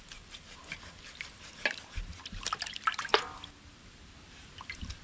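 Wet, irregular clicks and drips from raw chicken being handled and cleaned.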